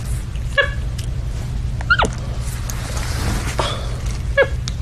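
Pet capuchin monkey giving three short, high squeaks, each falling in pitch, spaced a second or two apart.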